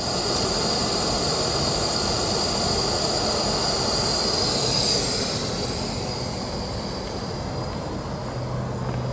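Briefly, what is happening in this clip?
Outdoor insect chorus.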